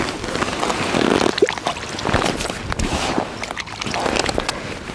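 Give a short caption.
Hands rubbing together and brushing over the snow-crusted ice, a rustling with small crunches and crackles.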